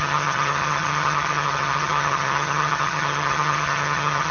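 A steady electrical hum with a faint even hiss, unchanging throughout.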